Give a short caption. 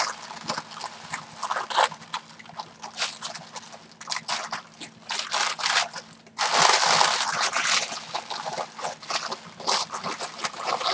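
Pink tissue paper crinkling and rustling in irregular bursts as a taped package is unwrapped by hand.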